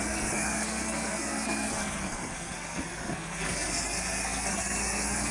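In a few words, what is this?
track loader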